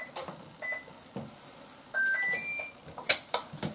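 Induction cooktop control panel beeping: two short beeps, then a quick rising three-note chime about two seconds in as a burner is switched on. A few sharp clicks near the end.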